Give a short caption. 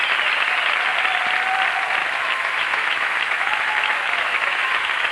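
Studio audience applauding steadily, a dense, even sound of many hands clapping.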